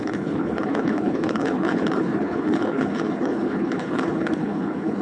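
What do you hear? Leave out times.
Cabin noise inside a Boeing 737-800 rolling along the runway after landing.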